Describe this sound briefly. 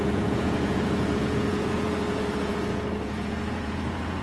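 Nippon Sharyo diesel generator set running at a steady speed, a constant low hum with its engine drone.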